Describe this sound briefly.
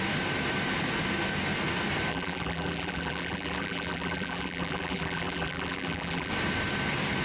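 Steady cabin noise inside a Boeing 747-8 taxiing: its jet engines and the cabin air supply make an even hiss with a thin steady whine, unchanging in level.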